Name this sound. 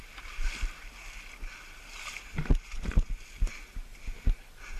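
footsteps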